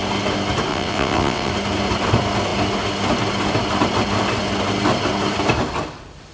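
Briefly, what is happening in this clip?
AEG Lavamat 50435 front-loading washing machine's drum motor turning the wash during a rinse.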